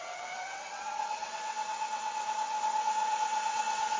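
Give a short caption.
Charly electric scooter's DC drive motor spinning up under power with a whine that rises and holds steady.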